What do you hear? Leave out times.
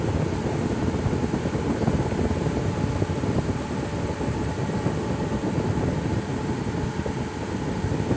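Steady, unbroken machine-like rumble with a faint steady hum, even in level throughout.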